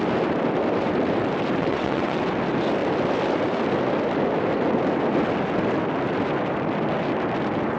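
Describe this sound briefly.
Steady wind noise rushing over the microphone, even and unbroken throughout.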